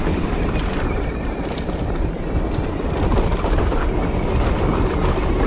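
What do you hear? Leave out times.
Mountain bike rolling fast down a dirt singletrack: wind rumbling on the microphone and tyres running over the dirt, with short rattles and knocks from the bike over bumps.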